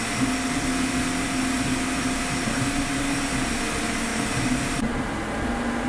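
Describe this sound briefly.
Creality K1C CoreXY 3D printer printing.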